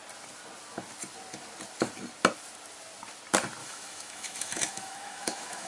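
Small pliers clicking and ticking against aluminium wire as the end of a wire coil is bent into a hook: a handful of irregular sharp clicks, the loudest two about two and three seconds in.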